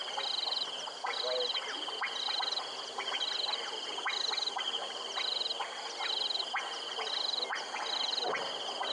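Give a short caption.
Frogs calling at a wetland pan.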